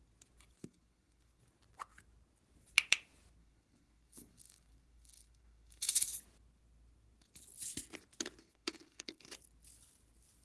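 Hard plastic toys and a plastic bottle handled close to the microphone: scattered clicks and taps, with two sharp clicks about three seconds in. Near the end comes a quick run of short shakes as glitter sequins are tipped out of the bottle onto slime.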